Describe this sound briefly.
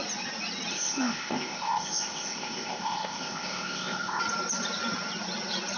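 Birds chirping.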